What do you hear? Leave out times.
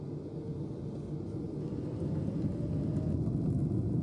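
Cabin noise inside a Boeing 777-300: a steady rumble of the engines and airframe while taxiing.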